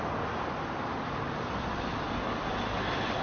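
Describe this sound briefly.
Steady traffic noise: the even rush of road vehicles passing.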